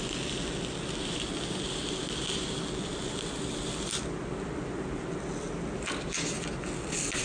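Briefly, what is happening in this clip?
Fingers and a small pry tool working on a Lumia 950 XL phone's bare mid-frame as a glued flex cable is slowly peeled away.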